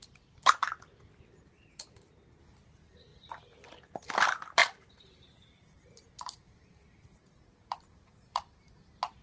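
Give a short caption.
Plastic stacking cups clattering as a cockatoo knocks down towers of them and scatters them across the ground: light scattered taps and knocks, with several louder clatters where whole stacks topple.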